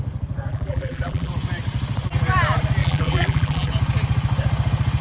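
A four-wheeler's engine idling with a steady low, even putter. It becomes louder about halfway through, and voices sound over it.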